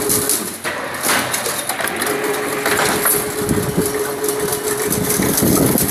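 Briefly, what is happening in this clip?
Double-wire chain link fence making machine running as it weaves wire mesh.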